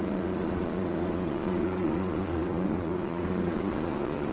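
Motorboat engine running steadily, an even low hum that holds the same pitch throughout.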